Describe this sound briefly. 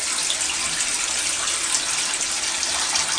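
Bathtub tap running a steady stream onto the tub floor by the drain, splashing.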